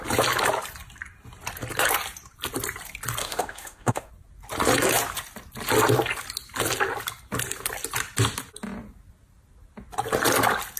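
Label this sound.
slime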